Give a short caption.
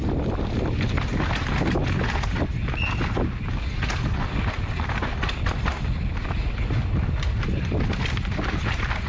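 Wind rushing over a helmet-mounted camera's microphone as a downhill mountain bike runs down a rocky trail at race speed, with frequent sharp clicks and knocks of the tyres and bike striking rocks.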